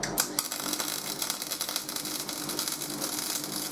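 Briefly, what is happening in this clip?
MIG welder laying a bead on a steel tube joint.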